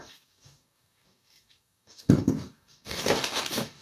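Potatoes being prepared for the pot: a few light taps, a heavy knock about two seconds in, then about a second of scraping, rattling noise.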